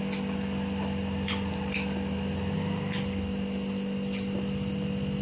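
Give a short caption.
Steady electrical mains hum, with scattered faint clicks and smacks of someone eating rice by hand from a steel plate.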